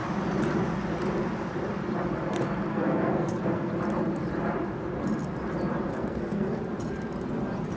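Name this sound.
road traffic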